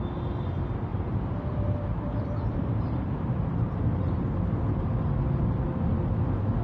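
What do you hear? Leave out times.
Steady low rumble of city traffic ambience, with a few faint brief tones over it.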